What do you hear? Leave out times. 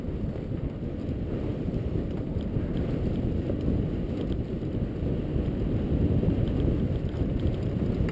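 Wind rushing over the camera microphone and the rumble of a mountain bike's tyres and frame over a dirt forest trail during a fast descent, swelling and easing with speed, with a few clicks.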